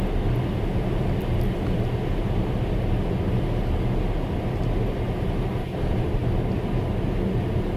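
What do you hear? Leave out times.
Tesla Model S electric car cruising at about 100 km/h: a steady low rumble of tyre and road noise heard inside the cabin, with no engine sound.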